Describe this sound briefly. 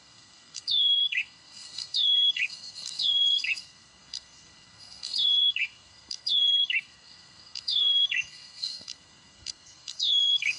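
Ashy tailorbird (prenjak kepala merah) calling a sharp 'tirr tiirr' again and again, a lure call. Each note is high and drops quickly in pitch.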